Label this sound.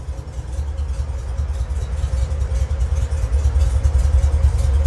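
car engine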